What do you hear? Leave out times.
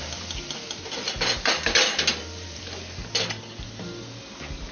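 Sea bream fillet sizzling in foaming butter in a frying pan.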